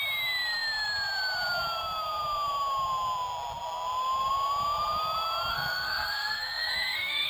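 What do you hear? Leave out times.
Slow wailing siren sound.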